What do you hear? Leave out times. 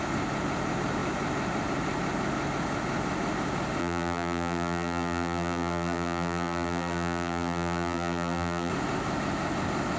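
Diesel engine of Thai State Railway Alsthom ALS-class diesel-electric locomotive no. 4118 idling steadily, a constant low drone heard up close.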